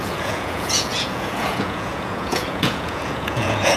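Stunt scooter rolling on a concrete skatepark bowl over a steady background hiss, with a few light clicks and one sharp clack a little before three seconds in.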